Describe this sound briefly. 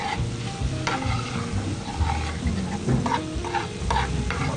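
Bananas frying in butter in a metal skillet, sizzling, while a spoon stirs them, with sharp clicks and taps of the spoon against the pan throughout.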